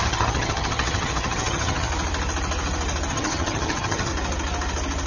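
Massey Ferguson 241 DI tractor's three-cylinder diesel engine idling with a steady, even chug. A short sharp sound comes about a third of half a second in.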